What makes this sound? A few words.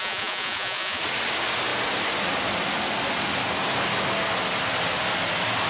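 pulling tractor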